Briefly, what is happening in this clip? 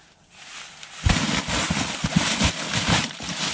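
Western Mountaineering Bison sleeping bag being handled: dense, irregular rustling and crinkling of its nylon shell.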